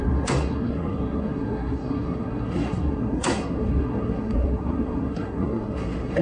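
Three short sharp clicks, about three seconds apart, over a faint steady room hum.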